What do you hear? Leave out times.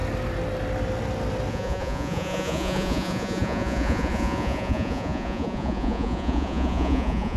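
Road traffic.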